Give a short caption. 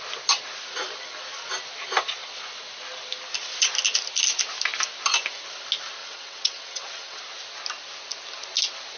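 Metal spoon scraping and clicking against a steel mixing bowl and a small glass bowl of water while sticky yeast dough is spooned into paper baking moulds: scattered short scrapes and light clinks in two bunches.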